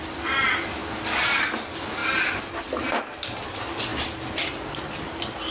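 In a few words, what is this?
hand tools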